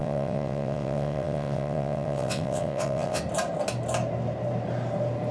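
Antique GE T-78218 ceiling fan's shaded-pole motor humming steadily at medium speed. About halfway through comes a quick run of sharp clicks and rattles as its speed switch is worked over toward high, and the low hum dips briefly.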